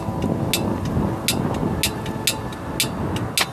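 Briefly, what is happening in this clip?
A run of sharp, irregularly spaced clicks over faint fading tones.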